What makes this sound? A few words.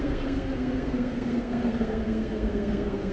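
metro train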